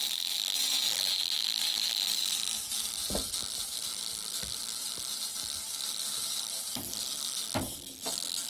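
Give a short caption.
A tiny cheap clear-cone speaker overdriven by an amplifier, giving out a harsh, buzzing, crackling distorted sound as it is being blown.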